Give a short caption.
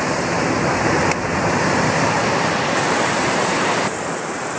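Surf washing onto a sandy beach: a steady, even rush of small waves.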